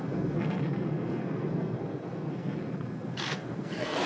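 A steady low rumble, like heavy engines or churning sea, with a short hiss about three and a half seconds in.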